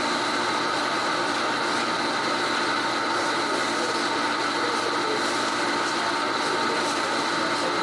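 Steady background hum and hiss of room noise with a few faint constant tones, unchanging throughout.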